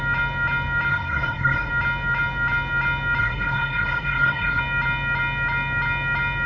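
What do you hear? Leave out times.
Railroad grade-crossing warning bell ringing continuously in rapid, even strokes, over a steady low hum.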